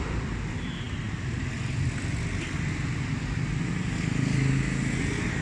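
Road traffic: steady engine and tyre noise from passing vehicles, with one engine growing louder about three and a half to four and a half seconds in.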